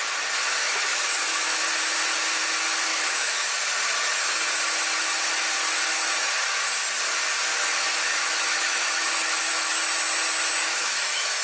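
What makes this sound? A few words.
table saw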